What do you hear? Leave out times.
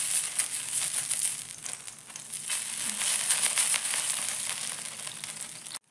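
Hot dosa tava sizzling loudly as water is sprinkled on it. After a cut comes a much quieter, steady sizzle as dosa batter is poured onto the pan and spread.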